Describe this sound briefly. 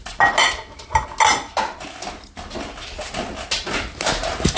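Dishes and utensils clattering as they are handled in a kitchen: scattered clinks and knocks, with a few louder sharp strikes.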